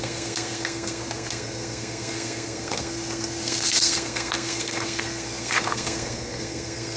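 A steady machine hum, with scattered light taps and short rustles of cloth and paper being handled on a cutting table; the loudest rustle comes about three and a half seconds in, another about five and a half seconds in as a printed paper sheet is picked up.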